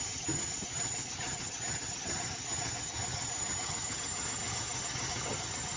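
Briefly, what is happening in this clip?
Stationary single-cylinder diesel engine running with a steady chug.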